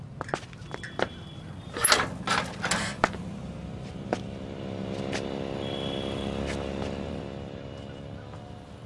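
Bicycle clicking and knocking a few times as it is handled and parked, loudest about two seconds in. Then a motor vehicle's engine hum swells and fades as it passes by.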